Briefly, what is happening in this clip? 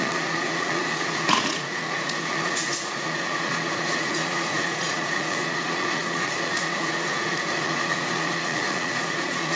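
Steady mechanical hum of a running fan or motor.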